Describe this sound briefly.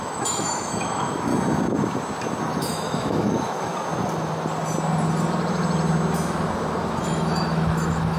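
Wind chimes ringing on and off in a breeze, with gusts of wind buffeting the microphone.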